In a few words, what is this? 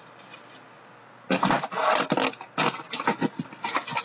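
plastic wrap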